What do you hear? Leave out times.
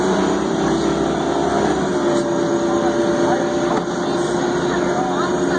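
Crown Supercoach Series 2 school bus's diesel engine running under way, heard from inside the cabin as a steady whine.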